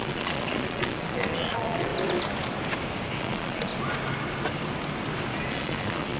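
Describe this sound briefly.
Steady high-pitched chorus of summer insects, constant throughout, with a few faint knocks now and then.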